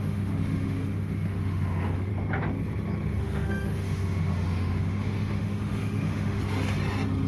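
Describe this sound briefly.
Long-arm Hitachi UH083 excavator's diesel engine running steadily under working load, with scattered short clanks and knocks from the bucket and boom as it works the ditch bank.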